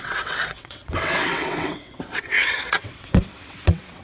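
Handling noise: the phone and its clip-on lens being moved about, with rubbing and scraping against the microphone, then three sharp knocks near the end, the loudest a little after three seconds in.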